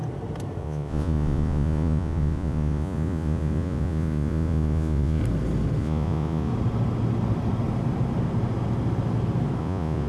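Steady low rumble of a climbing Boeing 737 airliner's jet engines mixed with nearby road traffic, growing louder about half a second in.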